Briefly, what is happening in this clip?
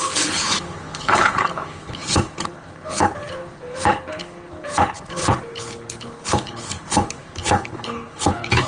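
Broad-bladed kitchen knife chopping onion and squash on an end-grain wooden cutting board.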